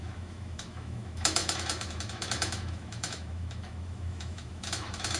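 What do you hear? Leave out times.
Wire pet cage clicking and rattling in bursts of rapid clicks as kittens paw and scrabble at the bars chasing a pompom toy, over a steady low hum.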